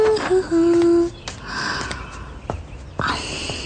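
A woman humming a few held notes of a tune, stepping down to a lower note about a second in, followed by the soft rustle and flick of magazine pages being turned.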